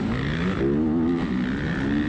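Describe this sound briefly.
Motocross bike engine heard close up from on board, revving up and dropping back again and again as the throttle is worked and the gears are shifted around the track.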